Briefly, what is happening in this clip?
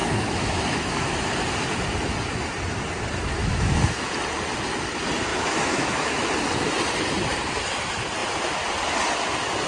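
Lake Superior waves washing and splashing against a rocky shoreline.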